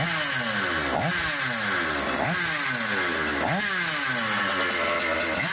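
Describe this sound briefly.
SUDAM 125cc two-stroke kart engine, bored out to 135cc with twin carburettors, running loud and being blipped by hand.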